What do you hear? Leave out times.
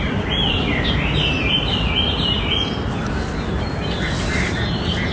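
Small birds chirping in quick runs of short, high notes, with gaps between runs, over a steady low background rumble.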